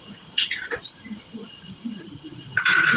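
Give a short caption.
Eggs being cracked with a knife.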